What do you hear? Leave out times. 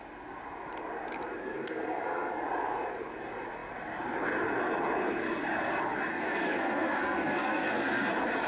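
Cessna T-37 Tweet's twin J69 turbojets whining as the trainer climbs out.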